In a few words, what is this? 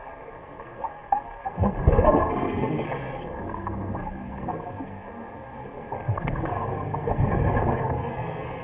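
scuba bubbles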